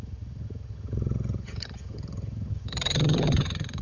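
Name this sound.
cat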